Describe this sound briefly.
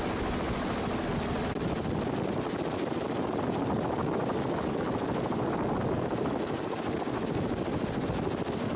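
Loud, steady engine noise mixed with a rushing hiss. Its pitch and character change abruptly a few times.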